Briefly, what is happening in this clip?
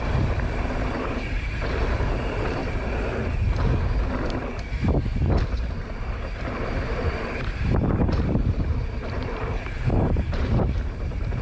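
Mountain bike riding down a dirt jump trail, heard through an action camera's microphone: wind buffeting the mic and tyres rumbling over dirt, loud throughout, with brief dips and surges.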